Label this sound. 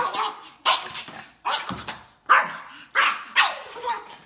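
dog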